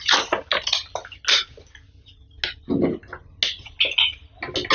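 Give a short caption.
Unboxing handling sounds: a folded paper instruction leaflet crackling and rustling as it is opened and handled, with taps and scrapes of cardboard packaging and a USB cable on the tabletop. Irregular crisp crackles come in clusters.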